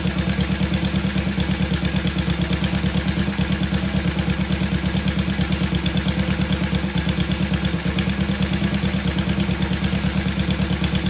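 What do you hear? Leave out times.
Honda CB72 Type 1 parallel-twin engine idling with a steady, even beat.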